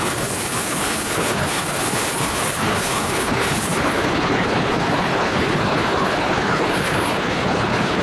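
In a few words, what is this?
factory machinery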